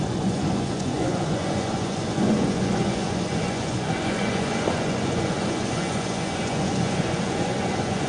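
Chopped tomatoes, onion and garlic cooking in a steel saucepan over a gas burner: a steady, soft sizzling and bubbling.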